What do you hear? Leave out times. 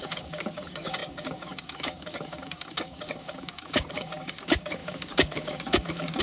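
Single-cylinder stationary diesel pump-set engine being cranked by hand: a rapid mechanical clatter as the flywheel turns over.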